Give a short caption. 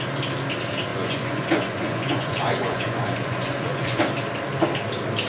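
Chicken cutlets frying in oil in pans on a gas stove, sizzling steadily with many small crackles over a low steady hum.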